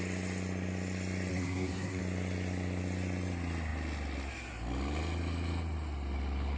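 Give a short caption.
Diesel tractor engine running steadily at constant revs.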